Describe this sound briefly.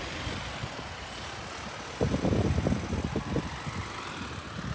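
A bus passing on a street in traffic.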